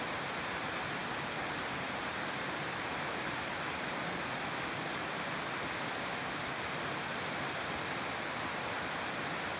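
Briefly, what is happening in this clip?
Waterfall and stepped stone cascade, water pouring and splashing in a steady rush.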